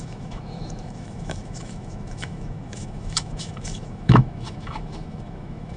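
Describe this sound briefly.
Baseball trading cards being handled and sorted.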